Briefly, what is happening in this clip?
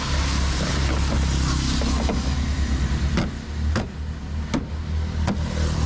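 Vehicles going by on a wet road, their tyres hissing as they pass, over a steady low rumble.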